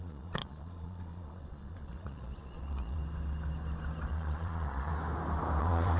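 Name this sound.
car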